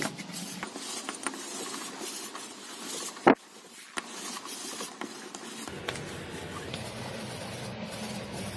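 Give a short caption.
Brass wire brush scrubbing a small metal part of an old angle grinder: a steady rasping scrape of bristles on metal.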